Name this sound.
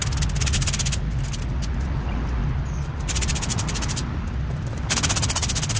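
rake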